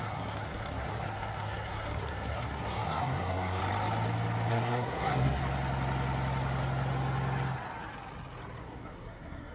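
Caterpillar diesel engine of a Peterbilt 379 running with the hood open, idling steadily at first; about three seconds in its speed rises in two steps and holds, then falls back and quietens near the end.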